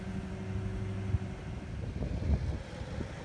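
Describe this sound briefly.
Stump grinder engine running loudly at a steady speed with a low, even hum.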